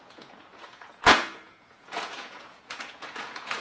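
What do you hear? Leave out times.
Plastic bags and packing wrap crinkling and rustling as they are lifted out of a cardboard box.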